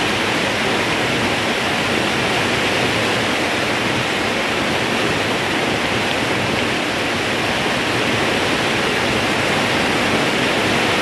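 Steady hiss of heavy rain, loud and unbroken.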